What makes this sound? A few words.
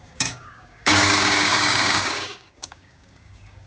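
mixer grinder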